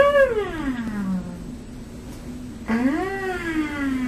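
A baby cooing: two long drawn-out vocal sounds, each rising and then falling in pitch, the second beginning about three seconds in.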